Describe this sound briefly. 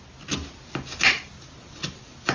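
Kitchen knife chopping a crumbly Lush bubble bar on a wooden cutting board, each stroke a crisp crunch with a knock of the blade on the board.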